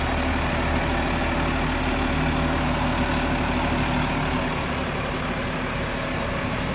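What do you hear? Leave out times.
Heavy-capacity forklift's engine running as it drives with a heavy load.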